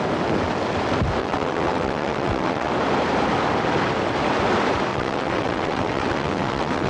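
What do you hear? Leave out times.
Strong wind rushing over the microphone while a large plastic tarp flaps and rustles, with a few sharper snaps, cutting in suddenly from silence.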